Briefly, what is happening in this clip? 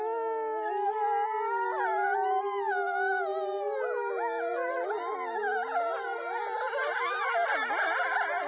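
Wolves howling.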